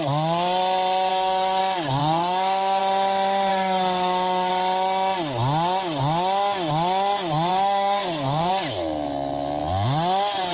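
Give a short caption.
Two-stroke gasoline chainsaw running at high revs while cutting through a log.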